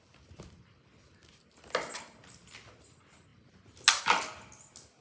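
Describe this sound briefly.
Cat batting a toy across a hard tiled floor: a few separate sharp clatters and skids.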